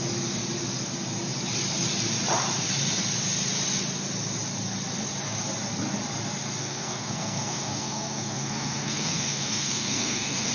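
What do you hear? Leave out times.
Water spraying hard from a hand-held spray wand onto fabric dog beds: a steady hiss that gets louder and quieter in stretches as the trigger is worked and the jet moves across the beds, over a faint steady machine hum.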